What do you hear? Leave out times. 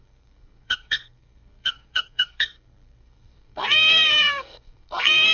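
Dog sounds played from a phone app.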